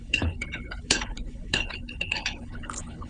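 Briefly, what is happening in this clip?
Light, irregular clicks and clinks of a metal fork on a plate during eating, some with a short ring, over a faint low hum.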